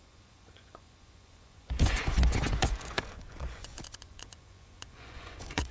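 Handling noise from the recording camera being picked up and carried: a jumble of rubbing, scraping and knocking on the microphone with heavy bumps, starting about two seconds in, loudest near the start, and stopping abruptly a little before the end.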